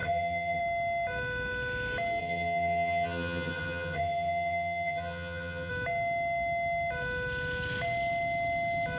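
Railway level-crossing alarm of the Indonesian type sounding a two-tone hi-lo warning, switching between a lower and a higher tone about once a second. It signals that the crossing is closed for an approaching train.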